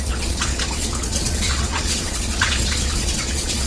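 Wire whisk beating a thick, lumpy egg-yolk and anchovy-paste dressing in a bowl: irregular wet clicks and taps of the wires against the bowl, over a steady low hum.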